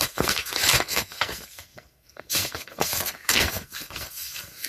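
Paper rustling and scraping as a greeting card is slid out of a paper envelope, in irregular short rustles with a brief pause a little past one and a half seconds in.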